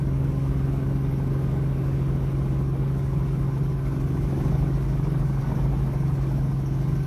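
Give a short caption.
Helicopter engine and rotor running steadily, heard from inside the cabin.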